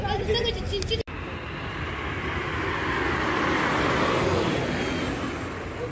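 Voices for about a second, then after a sudden cut a car drives past, its engine and tyre noise swelling to a peak around four seconds in and then fading away.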